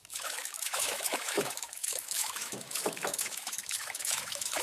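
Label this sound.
fish splashing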